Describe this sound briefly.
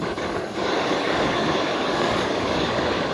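Gas canister camping stove burning steadily under a titanium mug of water.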